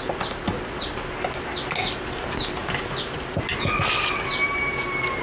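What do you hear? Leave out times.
A bird's repeated short, falling chirps in the background.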